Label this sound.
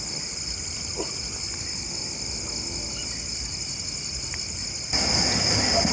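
cricket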